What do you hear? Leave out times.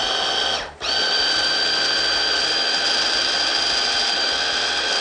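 Hand blender motor running on its chopper-bowl attachment, chopping a thick tofu mixture into a cream.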